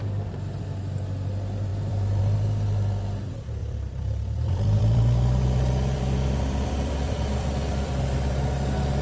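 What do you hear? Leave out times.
Case 580 Super M backhoe loader's diesel engine working as the loader pushes soil with its front bucket.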